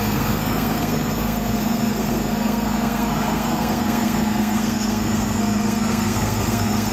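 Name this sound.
bulldozer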